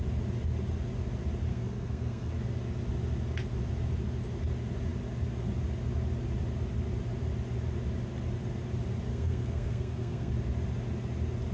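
Steady low hum in the background, with a few faint clicks of small snips cutting the stitching threads of a cotton buffing wheel; the clearest click comes about three and a half seconds in.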